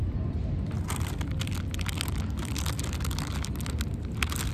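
Plastic Cheetos snack bag crinkling and crackling as it is pulled open, starting about half a second in, over a steady low rumble.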